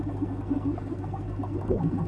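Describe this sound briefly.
Aquarium tank sound.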